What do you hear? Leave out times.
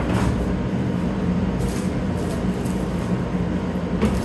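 Plastic-wrapped slot car track sections being handled and set down: a few light rustles and clicks over a steady low hum.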